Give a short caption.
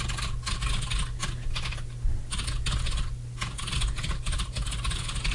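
Fast typing on a computer keyboard.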